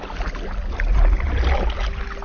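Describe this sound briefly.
Double-bladed kayak paddle strokes dipping and splashing in calm water, over a steady low rumble.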